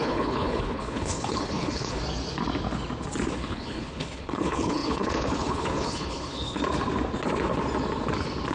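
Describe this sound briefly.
Frontón a mano rally: a hard handball slapped by bare or gloved hands and cracking off the front wall and floor.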